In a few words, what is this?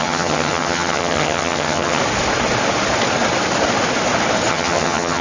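rushing noise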